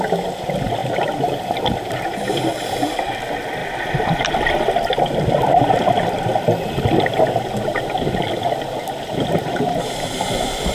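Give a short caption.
Muffled underwater sound picked up through a waterproof camera housing.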